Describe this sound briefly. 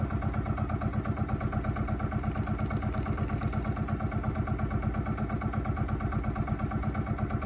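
Engine of a small motorized outrigger boat (banca) running steadily while under way, with a fast, even beat that does not change.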